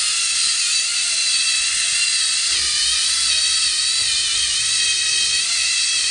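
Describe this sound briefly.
LEGO Mindstorms NXT robot's electric drive motors running its treads: a steady high-pitched gear whine made of several stacked tones.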